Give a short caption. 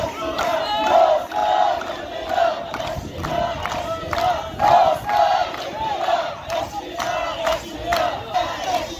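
A large crowd of protesting workers, men and women, chanting slogans together in a steady, repeating rhythm.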